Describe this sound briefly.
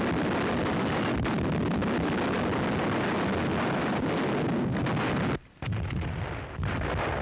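Artillery firing: repeated heavy gun reports, each trailing into a long rumble.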